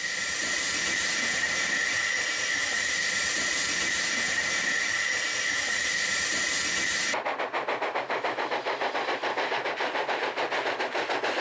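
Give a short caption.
Steady steam hiss from a standing steam locomotive.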